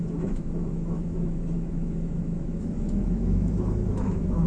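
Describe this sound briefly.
IVECO Crossway LE bus with its Cursor 9 straight-six diesel, heard from inside the cabin: a steady low engine drone with a whine that glides up and down in pitch.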